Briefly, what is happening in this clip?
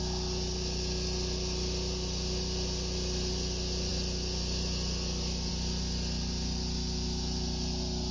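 Lawn mower engine running steadily at a constant speed, an even engine hum with a hiss above it.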